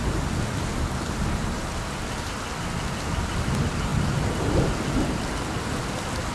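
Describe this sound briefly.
City street ambience in a snowstorm.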